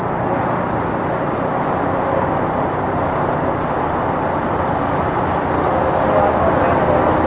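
Steady outdoor background noise, with faint distant voices in the last couple of seconds.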